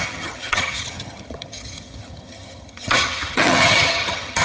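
Skateboard tricks on a hard floor: a series of sharp wooden clacks as the board's tail is popped and the board slaps down, with the loudest, longer clatter about three and a half seconds in as the board lands or crashes and dies away.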